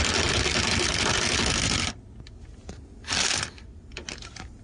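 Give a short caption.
Rapid, steady clicking of a tool spinning a 16 mm socket on a swivel to back out a crankcase filter mounting bolt.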